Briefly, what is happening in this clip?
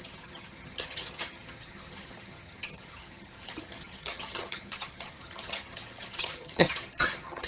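Two children eating instant noodles from a plate: forks clicking and scraping against the plate, with slurping and mouth sounds. They come as scattered short sounds.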